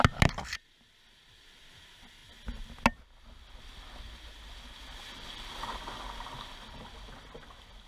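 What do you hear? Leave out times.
Sea water rushing and breaking along the hulls and in the wake of a Lagoon 400 sailing catamaran running fast through heavy seas, swelling and easing with each wave. Now and then a sharp click or knock cuts through, a few times over the stretch.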